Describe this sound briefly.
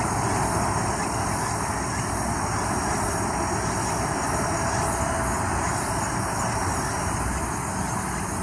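Evening outdoor ambience.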